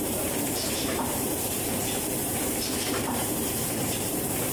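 Wet wipes packaging machine running: a steady mechanical noise with hiss, and a short sound recurring about every two seconds as the machine cycles.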